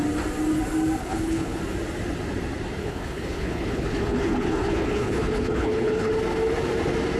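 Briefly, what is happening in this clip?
Eastern Railway EMU local train running past close by: a steady rumble of wheels on rail, with a whining tone that rises slowly in pitch.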